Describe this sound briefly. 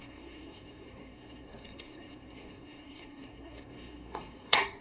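Metal spoon clinking and scraping against a small ceramic bowl as limes are juiced by hand.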